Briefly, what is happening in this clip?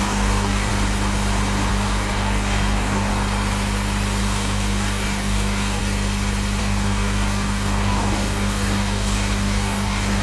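A steady hiss over a low, even hum as a heat tool warms a thick battery-cable terminal lug for soldering.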